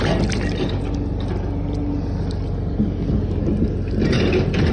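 Shallow water sloshing and wet mud squelching as a gloved hand digs through it, loudest in a burst about four seconds in, over a steady low hum.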